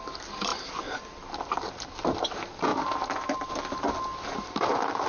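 Footsteps and scuffs on rock inside a cave: irregular knocks, several close together near the end, with a faint steady high whine under them in the middle.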